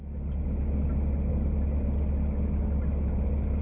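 A narrowboat's engine running steadily while the boat cruises along the canal, heard as a constant low rumble. It fades in over the first half second.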